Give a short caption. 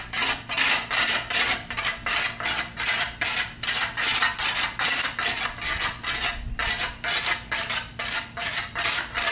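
Flat steel shovel used as a lawn edger.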